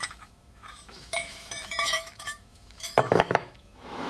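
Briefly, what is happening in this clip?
Angle grinder with a thin cut-off disc running and cutting a curved piece of metal clamped in a vise, its whine dipping in pitch as the disc bites.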